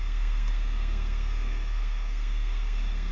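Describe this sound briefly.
Fishing boat's engine running steadily under way, a low continuous drone.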